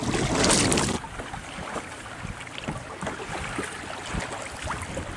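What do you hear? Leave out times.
Water lapping and splashing against a canoe with wind buffeting the microphone.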